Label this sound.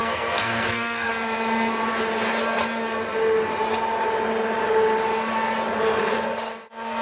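immersion blender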